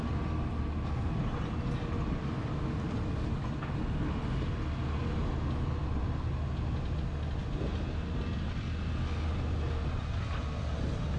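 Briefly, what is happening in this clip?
Caterpillar 320C excavator's diesel engine running steadily under load while it works.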